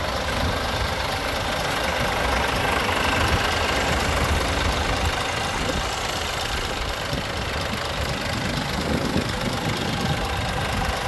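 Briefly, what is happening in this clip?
Scania G450 truck's 13-litre straight-six diesel idling steadily.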